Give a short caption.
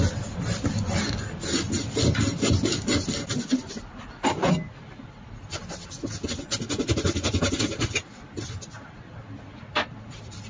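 Large kitchen knife sawing and rasping through a whole fish that is still partly frozen, grating on the scales and scraping the plastic cutting board. A few sharp knocks of the blade come through.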